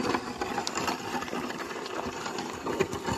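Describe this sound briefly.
A pair of yoked oxen pulling a wooden plough through dry, stony soil: hooves stepping and the plough scraping the earth.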